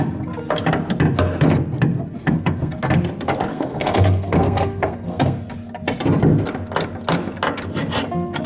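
Ratchet wrench clicking in rapid, irregular strokes as it works a puller that draws the rear crankshaft pulley off the engine, metal on metal.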